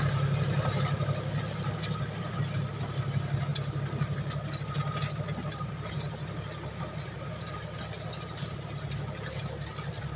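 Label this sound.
tractor engine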